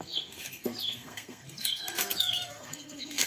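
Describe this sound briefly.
Birds chirping.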